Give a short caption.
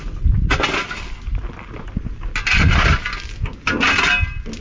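Steel shovel blade scraping and striking into rocky rubble and gravel, an uneven run of sharp scrapes and clinks of stone.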